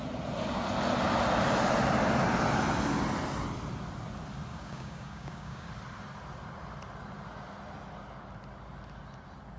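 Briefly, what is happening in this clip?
A steady low engine hum, like a car idling, runs throughout.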